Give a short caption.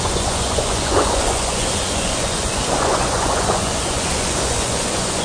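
Outdoor ambience fading in.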